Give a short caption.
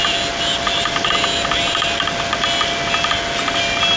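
Audio from a Smithsonian kit crystal radio set picked up off its crystal earpiece: a faint AM broadcast station under steady hiss and a constant whistle-like tone.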